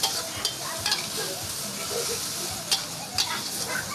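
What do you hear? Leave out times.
Pork, noodles and vegetables sizzling in a hot metal wok while being stir-fried, with a metal spatula scraping and clacking against the pan many times over the continuous sizzle.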